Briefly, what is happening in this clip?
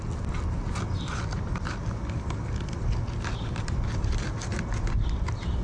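Fillet knife cutting along a redfish's backbone: a run of small scrapes and crackles over a steady low rumble.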